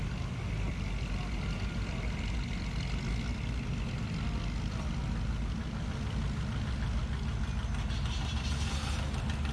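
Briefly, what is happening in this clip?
Street rod and hot rod engines running at low speed as the cars roll past in a slow line.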